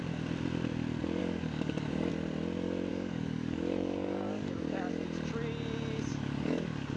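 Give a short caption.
KTM 350 EXC-F enduro bike's single-cylinder four-stroke engine, running under load over a rocky dirt trail, its pitch rising and falling several times as the throttle opens and closes.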